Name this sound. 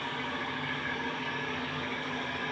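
model locomotive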